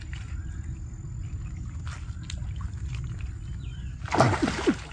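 A few faint clicks of footsteps on loose river stones, with faint bird chirps, then about four seconds in a loud burst of splashing as a wooden stick is jabbed into shallow stream water.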